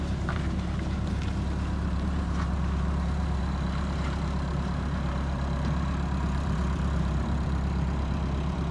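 Farm tractor engine running steadily at low revs while it tows a boat trailer, a low even hum.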